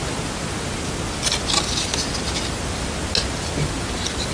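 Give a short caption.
Laser-cut plywood model-kit parts handled and pressed together: faint rubbing and scraping of wood on wood.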